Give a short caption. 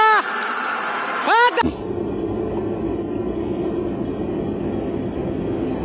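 Fighters' shouts during a taekwondo sparring bout.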